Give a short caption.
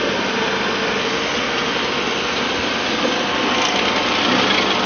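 Roborock S6 robot vacuum cleaning a hardwood floor, its motor running with a steady, even hum at about as loud as it gets, which is not too loud.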